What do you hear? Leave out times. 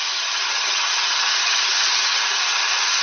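A standing Victorian Railways D3-class steam locomotive hissing steam.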